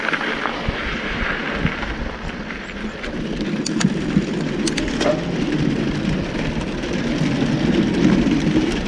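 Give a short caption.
Mountain bike riding dirt singletrack: knobby tyres rolling over dirt and gravel.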